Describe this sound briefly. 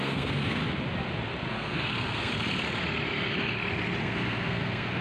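A motor vehicle engine running close by amid street traffic noise.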